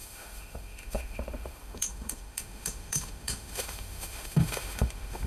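Hammer driving a metal tent peg into the ground: about six sharp, ringing metallic clinks in quick succession, then one duller, heavier knock.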